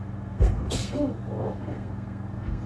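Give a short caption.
A steady low hum.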